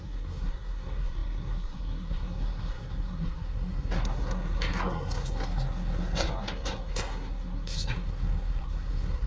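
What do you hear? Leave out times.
Heavy diesel engine idling steadily.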